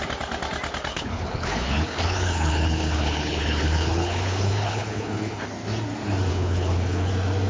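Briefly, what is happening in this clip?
A Zetor 25 tractor's two-cylinder diesel engine pounding under load in mud, its firing pulses coming fast and even.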